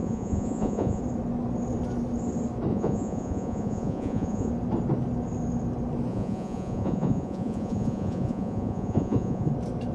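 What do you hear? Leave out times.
A 783 series electric multiple unit running at speed, heard from inside the front car: a steady hum under a rumble of wheels on rail, with irregular clicks as the wheels pass rail joints.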